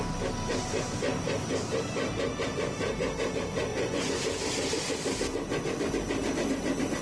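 Small 600 mm narrow-gauge steam locomotive hauling a freight train past at low speed: its exhaust chuffs in a quick regular beat, about four a second, over steady steam hissing. A louder burst of hissing steam comes about four seconds in.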